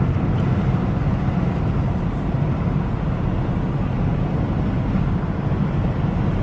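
Steady road and engine noise heard from inside a moving car's cabin, mostly low in pitch and even throughout.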